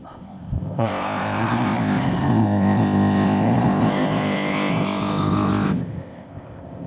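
Cruise ship AIDAdiva's horn sounding one long, steady blast of about five seconds, starting about half a second in: the ship's departure signal.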